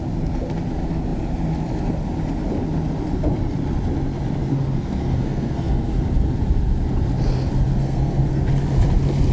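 Fishing boat's outboard motor running steadily, with water and wind noise; it gets a little louder about six seconds in.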